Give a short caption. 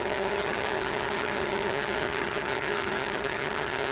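Running sound of a JR 115 series electric train: a steady whine from the traction motors and gears over the rumble of wheels on rail, at a steady speed.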